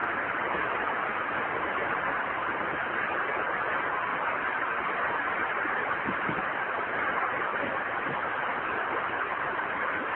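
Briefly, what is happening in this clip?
A steady, even hiss of recording background noise, with no speech.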